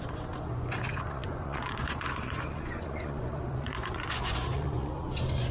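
Spinning reel and rod being handled, giving several short bursts of small clicks and ticks.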